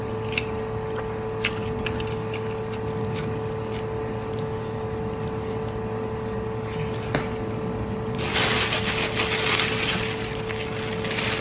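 Steady low room hum with a few faint clicks of eating at a plate. About two-thirds of the way in, crackly rustling of a plastic bag starts and keeps going as the bag of white crackers is handled.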